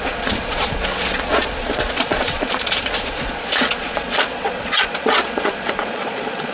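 Bubble wrap crinkling and rustling as it is pulled off and handled around a large cardboard box, with several sharp crackles about three and a half to five and a half seconds in.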